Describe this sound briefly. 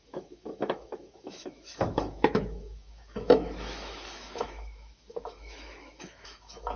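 Irregular clunks, knocks and rubbing as gloved hands work a tractor's engine filters during a filter change.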